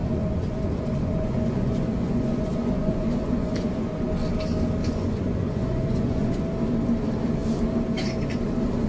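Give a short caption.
Moving bus heard from inside the cabin: a steady low engine and road rumble with a thin, steady whine above it, and a few light rattles.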